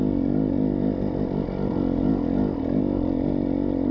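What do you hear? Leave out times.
Two-stroke TPI enduro dirt bike engine running under load on a climb, its pitch rising and falling as the throttle is worked.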